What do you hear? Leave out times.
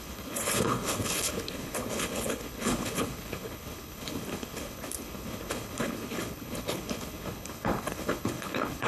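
Hands handling a cardboard product box: scattered taps and scrapes.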